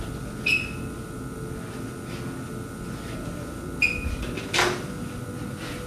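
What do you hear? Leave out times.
About five short, separate knocks and clicks.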